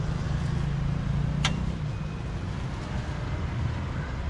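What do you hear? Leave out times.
Street traffic: motorbikes and cars running past steadily, the engine rumble swelling now and then, with scattered sharp clicks and knocks over it.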